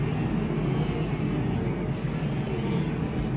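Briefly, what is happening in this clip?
A steady, even low rumble with a faint hiss above it, with no distinct events, as from the live outdoor recording.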